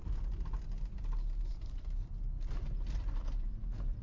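Nissan Y62 Patrol driving, heard from inside the cabin: a steady low rumble of engine and road noise with small clicks and creaks over it.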